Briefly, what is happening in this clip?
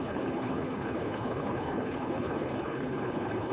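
Car driving at road speed, heard from inside the cabin.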